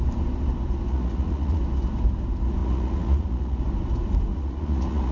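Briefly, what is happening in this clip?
Cabin noise of a Boeing 737-800 taxiing, heard from a window seat over the wing: a steady deep rumble from the idling CFM56-7B engines and the rolling aircraft.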